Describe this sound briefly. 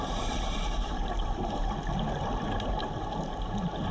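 Scuba regulator breathing underwater.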